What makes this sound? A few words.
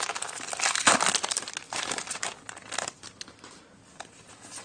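foil wrapper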